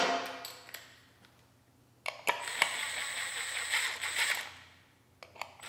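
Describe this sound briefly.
Ratchet wrench clicking as it turns the screw of a three-jaw bearing puller, with metal-on-metal clinks from the puller and the aluminum end bell.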